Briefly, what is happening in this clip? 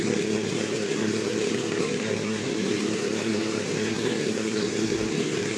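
Small engine of a racing riding lawn mower running at a constant speed, a steady drone that holds one pitch throughout.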